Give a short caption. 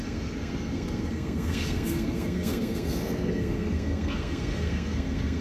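Boeing 747 freighter's four jet engines at taxi power, heard across the airfield as a steady low rumble.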